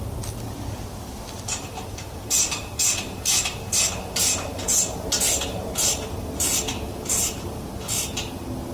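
Ratchet wrench tightening the bolt that fastens a steel corner brace to a greenhouse ground post: about a dozen short metallic ratcheting strokes, roughly two a second, starting about two seconds in.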